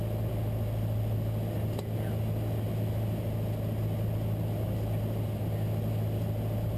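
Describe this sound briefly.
Piper Warrior II's four-cylinder Lycoming O-320 engine and propeller running steadily in flight, a loud, even drone heard from inside the cabin.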